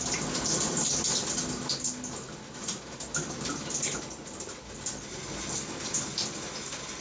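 Shower water running and splashing, a steady hiss with irregular spatters.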